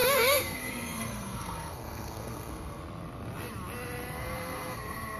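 Small two-stroke glow-fuel engine of an XTM X-Cellerator RC monster truck revving high with a quickly warbling pitch as the throttle is worked, then falling in pitch over a second or so. Later it holds a steady high note for about a second, and again near the end.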